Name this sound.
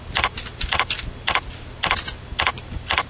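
computer keyboard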